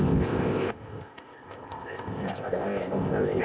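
Busy outdoor ambience with people talking; about half a second in it gives way to a quieter street where a typewriter's keys clack in scattered, irregular taps under faint voices.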